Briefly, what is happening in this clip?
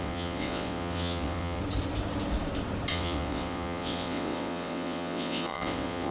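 Food frying in an open pan: a steady crackling sizzle, with a low hum underneath.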